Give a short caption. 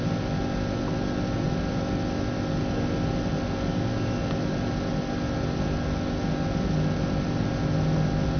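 A steady mechanical hum: several held tones over a low rumble, unchanging throughout.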